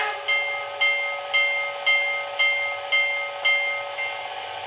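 Sound from the ESU LokSound decoder through the speaker of an HO-scale Rivarossi Virginian Blue Ridge steam locomotive: a last exhaust chuff, then the locomotive bell ringing about twice a second, over a steady hum. The bell stops near the end.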